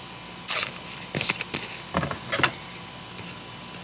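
A handful of faint, short taps and rustles of trading cards and plastic card holders being handled.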